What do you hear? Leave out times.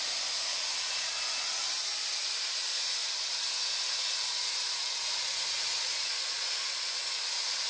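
Hilti DD 200 diamond core drill running steadily, its water-cooled core bit cutting down into asphalt: an even hiss with a steady high-pitched whine over it.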